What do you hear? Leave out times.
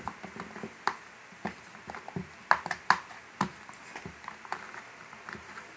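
Scattered small clicks and taps as a screwdriver works the screws out of an electric drill's plastic housing and the drill and parts are handled.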